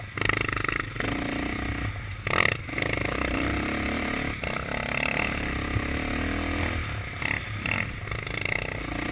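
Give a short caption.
Dirt bike engine running on a trail ride, its pitch rising and falling with the throttle, with scraping, rattling and a few sharp knocks from the bike bouncing over the rough track.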